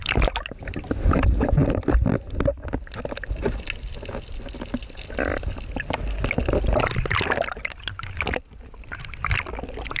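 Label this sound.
water splashing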